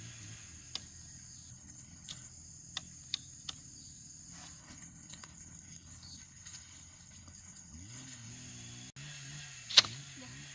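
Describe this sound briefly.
Bamboo slats clacking and knocking against each other as they are worked into a woven bamboo lattice panel.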